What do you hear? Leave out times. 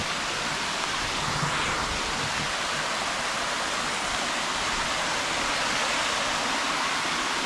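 Waterfall rushing: a steady, even hiss of falling water.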